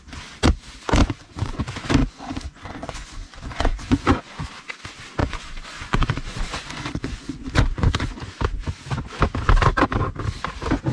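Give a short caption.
Irregular sharp clicks and knocks of hard plastic: a plastic trim pry tool levering at a car's lower dashboard trim panel while the panel is handled and pulled loose.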